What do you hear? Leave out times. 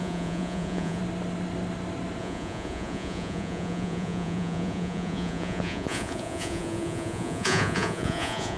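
Steady hum of an M7 electric railcar heard inside its small restroom, with three sharp plastic knocks as the toilet lid is handled.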